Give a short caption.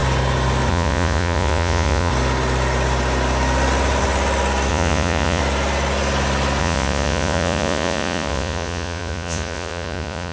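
Tractor diesel engine running steadily, its engine speed changing a couple of times.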